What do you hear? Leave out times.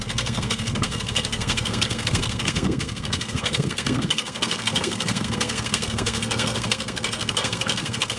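BOSS TGS 600 tailgate salt spreader running behind a slowly moving GMC Sierra pickup: a steady low hum from the truck's engine and the spinner, over a dense patter of fine ticks as rock salt is flung onto the pavement.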